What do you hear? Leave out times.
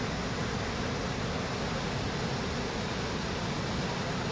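Floodwater gushing through the open crest gates of a large concrete dam's spillway: a loud, steady rushing of falling and churning water.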